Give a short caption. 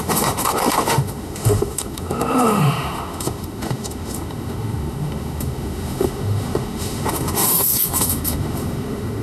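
Jangling and clicking handling noises.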